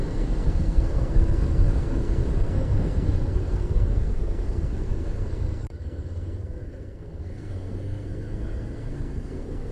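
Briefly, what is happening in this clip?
Suzuki GS500E's air-cooled parallel-twin engine running on the move, its pitch rising and falling with the throttle, under heavy wind rumble on the microphone.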